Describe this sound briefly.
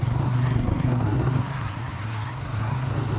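ATV engine running steadily while the quad is ridden.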